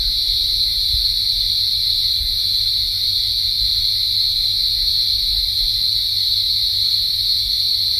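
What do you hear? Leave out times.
A dense chorus of calling insects: a steady, high-pitched drone that holds without a break.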